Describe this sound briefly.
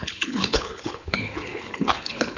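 Close-miked eating sounds of people eating boiled ginseng chicken: a dense run of wet chewing and lip smacks, tender chicken being pulled apart by hand, and clinks of chopsticks and spoons against ceramic bowls.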